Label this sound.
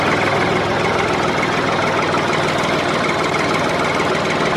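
tractor engine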